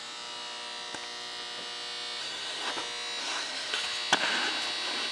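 A steady electrical buzzing hum made of several fixed tones, with a few faint knocks and rustles in the second half.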